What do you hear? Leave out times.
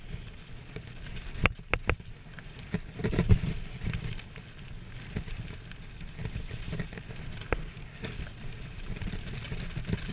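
Mountain bike descending a dirt forest trail at speed: a steady low rumble of tyres and wind on the microphone, broken by sharp knocks and rattles from the bike over bumps.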